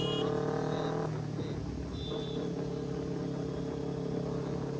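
Kawasaki Ninja 300's parallel-twin engine running through a loud aftermarket exhaust. Its pitch climbs slightly for about a second, drops back, then holds steady.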